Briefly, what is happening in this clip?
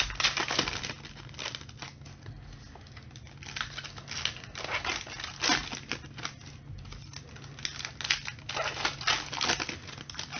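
Foil trading-card pack wrappers crinkling and tearing as packs are ripped open by hand, in irregular repeated bursts.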